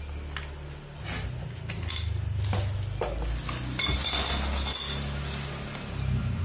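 Metal parts of a mini fuel pump kit, the fuel nozzle and hose fittings, clinking against each other and the tiled floor as they are handled and set down. There are a few light clicks, then a cluster of ringing metallic clinks about three and a half to four and a half seconds in.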